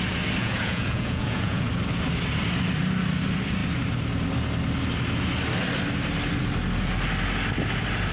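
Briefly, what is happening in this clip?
Steady engine and road noise inside a vehicle's cab as it rolls slowly, with a constant low engine hum.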